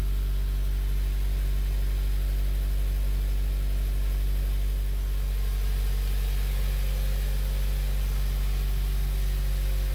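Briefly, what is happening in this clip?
Subaru WRX turbocharged flat-four idling steadily on a cold start, heard at the quad tips of a Cobb titanium cat-back exhaust fed by a Killer Bee header and Cobb catted J-pipe. It is a steady, deep exhaust note that does not rise or fall.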